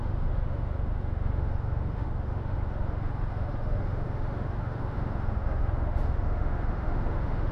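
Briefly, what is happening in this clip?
Motor scooter on the move in city traffic: a steady low rumble of engine, road and air noise.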